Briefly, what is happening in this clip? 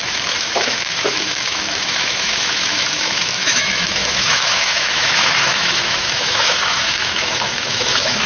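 Brinjals and onions frying in oil in a black pot, sizzling steadily, with a spatula stirring and scraping against the pot now and then.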